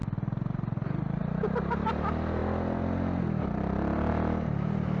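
Motorcycle engine running under way in traffic, its note shifting up and down in the middle as the rider works the throttle.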